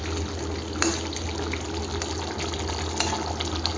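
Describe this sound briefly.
Fish-head ghonto simmering uncovered in a kadai over a gas burner: a steady low hiss with a few soft pops, as it cooks off with the lid open for a couple of minutes.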